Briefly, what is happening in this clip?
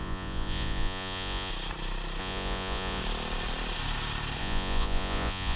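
Several dirt bike engines running and revving at speed, the pitch rising and falling as the riders work the throttle.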